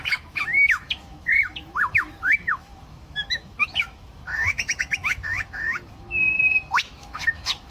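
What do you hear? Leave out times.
A lyrebird sings a fast, varied string of mimicked calls: quick whip-like sweeps, chirps, rapid clicking rattles and short held whistles.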